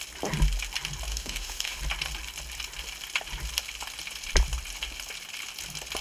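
Underwater ambience heard through a camera housing: a steady scatter of faint crackles and clicks, with low muffled thumps of moving water. One sharper click comes about four and a half seconds in.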